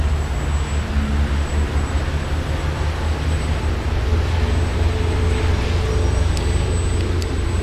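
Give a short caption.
Strong wind buffeting the microphone as a steady low rumble, over the faint hum of a radio-controlled N250 model airplane's motors and propellers in flight.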